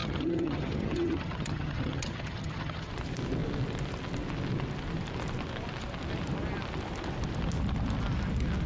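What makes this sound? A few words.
thunderstorm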